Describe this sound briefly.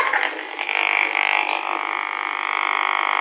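Audio output of a Gigahertz Solutions HFW 35C RF analyser, turning the microwave radio signals it picks up into sound.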